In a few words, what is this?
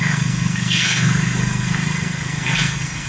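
engine, packing tape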